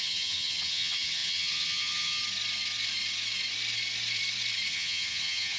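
Small geared electric motor drive of a model submarine's depth-stabiliser rig running steadily with a gear whir, with a few faint clicks: the balancing weight in the equalising tank being driven to bring the platform back to level.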